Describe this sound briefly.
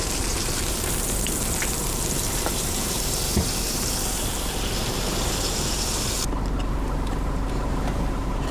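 Food sizzling in a pan, with a few sharp clicks along the way.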